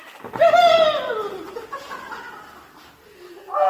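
Small dog whining: long, high cries that fall in pitch, one about half a second in and another near the end.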